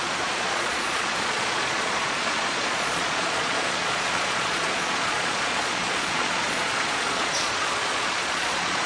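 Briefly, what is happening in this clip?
Water pouring and splashing steadily into a live-fish holding tank, an even rushing hiss with no let-up.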